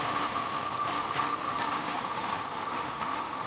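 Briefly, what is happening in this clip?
Compressed-air spray gun with a red fluid canister hissing steadily as it blasts washing fluid over transmission parts, with a steady mechanical hum underneath.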